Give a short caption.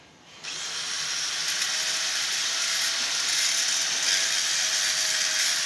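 Angle grinder grinding on a steel pipe weld.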